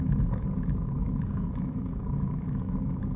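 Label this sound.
wind noise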